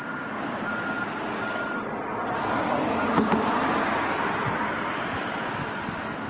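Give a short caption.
Jet airliner passing close by.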